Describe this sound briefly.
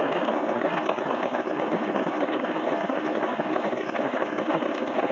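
Small vintage stationary engine running steadily, with a rapid, even knocking beat.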